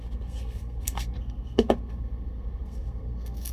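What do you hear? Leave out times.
A plastic glitter bottle being opened by hand: scattered clicks from the cap.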